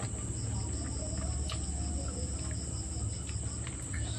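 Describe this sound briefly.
Crickets.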